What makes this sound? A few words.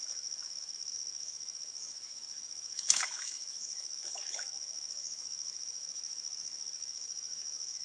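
cricket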